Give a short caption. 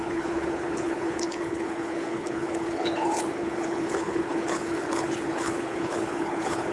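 Close-up hand-eating sounds: fingers squishing and mixing rice with curry on a steel plate, and chewing, picked up by a lapel microphone.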